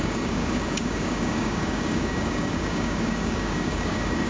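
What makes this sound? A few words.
machine drone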